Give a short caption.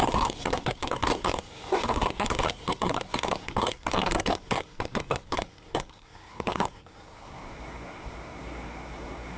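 Ground firework cake going off.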